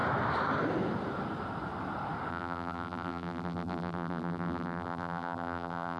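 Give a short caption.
Two Class 37 diesel-electric locomotives running, their English Electric V12 engines working steadily as they move with a single flask wagon.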